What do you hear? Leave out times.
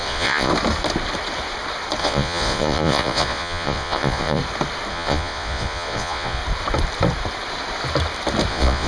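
Canoe moving downriver: water splashing and lapping against the hull under steady wind rumble on the microphone.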